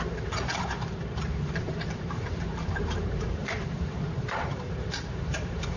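Clothes hangers clacking against a rail as shirts are slid along a clothing rack: a handful of irregular sharp clicks, the loudest a little after the middle, over a low steady shop hum.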